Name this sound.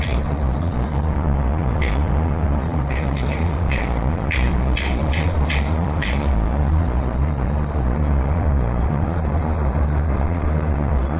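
insect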